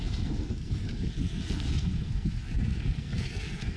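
Wind buffeting the microphone over choppy waves splashing against the bow of a small outrigger boat under way.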